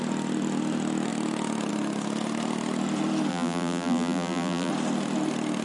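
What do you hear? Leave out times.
Orchard DLX compact tractor's diesel engine running steadily while it drives a rotavator through the soil. Its note dips and wavers a few times as the load changes.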